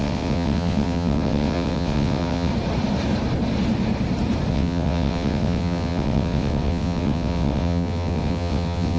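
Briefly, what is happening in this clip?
Moving passenger train heard from inside an LHB coach: a loud, steady running noise of wheels on the rails, with clicks from rail joints coming more often in the last part.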